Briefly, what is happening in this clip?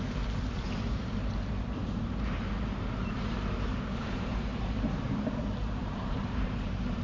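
Steady low engine rumble, unchanging throughout, with a haze of background noise above it.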